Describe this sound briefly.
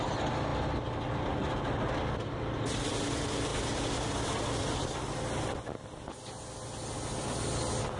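Steady running noise of a small ride train heard from aboard: a low engine hum and rolling rumble.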